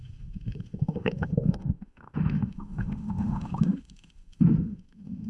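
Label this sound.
underwater water noise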